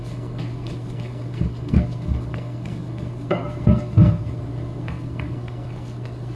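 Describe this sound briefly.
A silicone spatula pressing and scraping crumbly biscuit-and-butter mixture into a glass bowl, with several soft knocks against the glass.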